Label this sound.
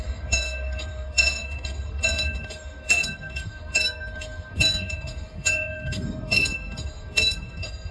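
crossing bell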